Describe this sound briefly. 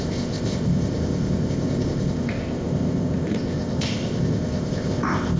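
Felt-tip markers scratching across paper as two people colour in drawings.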